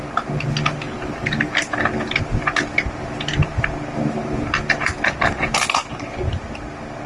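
A small plastic toy-surprise car capsule being prised open: a run of light plastic clicks and cracks, thickest about four and a half to five and a half seconds in.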